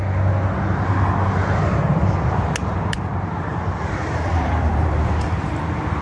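Outdoor ambience of road traffic: a steady low rumble with a broad wash that swells about half a second in, and two short clicks a little after two and a half seconds in.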